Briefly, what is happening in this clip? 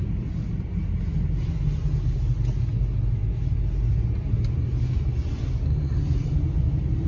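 Low, steady rumble of a car's engine and tyres heard from inside the moving cabin.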